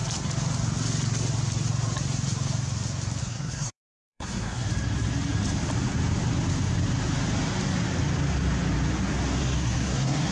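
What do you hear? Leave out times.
Steady low rumbling background noise, cut by three brief silent dropouts.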